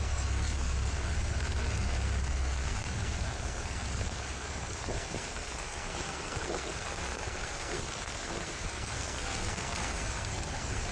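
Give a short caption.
Steady rain falling, heard as an even hiss.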